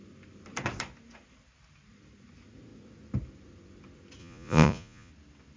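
Three dull knocks: a quick double knock about half a second in, a short low thump midway, and a louder, sharper knock about four and a half seconds in.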